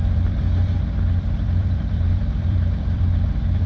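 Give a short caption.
Diesel engines of a Komatsu mini excavator and a six-wheel dump truck running steadily.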